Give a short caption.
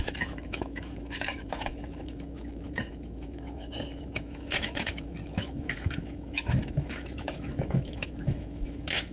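Metal spoon and chopsticks clinking and scraping against stainless steel meal trays, in irregular scattered clinks.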